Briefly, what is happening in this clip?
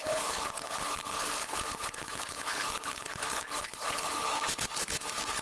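Rocker box cover bolts on a Harley-Davidson Twin Cam 103 engine being worked loose, heard as a dense run of rapid metallic clicks and rattles.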